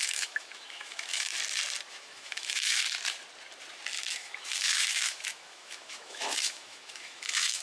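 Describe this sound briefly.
Coconut husk being hacked with a machete and torn apart by hand: sharp chopping strikes, in two quick runs of three, between stretches of dry, fibrous ripping.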